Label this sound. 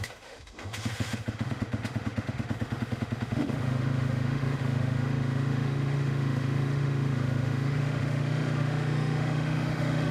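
dirt bike engine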